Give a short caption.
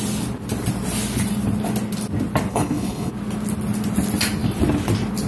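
Handling sounds at a table.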